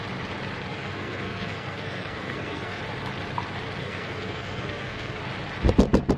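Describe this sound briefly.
Chicken and mushrooms in a pesto and crème fraîche sauce sizzling in a frying pan.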